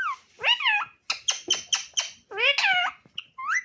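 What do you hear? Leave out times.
Pet ringneck parakeet calling: short, high squawks and chatter in quick bursts, some sweeping up in pitch and some falling.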